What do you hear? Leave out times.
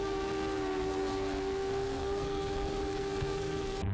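FPV quadcopter's electric motors and propellers whining steadily in flight, heard close up from the onboard camera, the pitch drifting slightly as the throttle changes.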